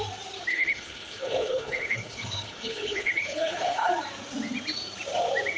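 Indian ringneck parrot vocalizing faintly: soft mumbled chatter mixed with short clusters of high chirps that come about once a second.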